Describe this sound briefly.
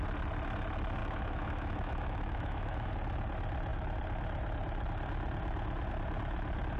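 1979 David Brown 996 tractor's 3.6-litre four-cylinder diesel engine running loud and steady under the load of a two-furrow plough.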